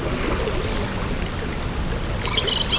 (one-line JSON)
{"title": "La Fuentona, Soria, Spain - Paisagem sonora de La Fuentona - La Fuentona Soundscape", "date": "2013-04-16 15:00:00", "description": "Paisagem sonora de La Fuentona em Soria, Espanha. Mapa Sonoro do Rio Douro. Soundscape of La Fuentona in Soria, Spain. Douro river Sound Map.", "latitude": "41.74", "longitude": "-2.87", "altitude": "1044", "timezone": "Europe/Madrid"}